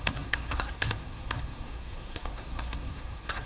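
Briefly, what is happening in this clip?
Typing on a computer keyboard: a run of irregular keystroke clicks as a web address is keyed in, over a steady low hum.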